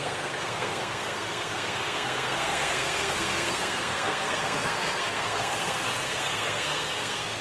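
Steady road traffic noise from a car passing close by, tapering off near the end.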